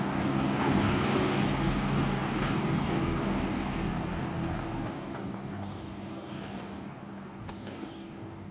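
Lexus IS300's inline-six engine running as the car pulls away and drives off, growing fainter as it goes, with a brief rise in engine pitch about a second in.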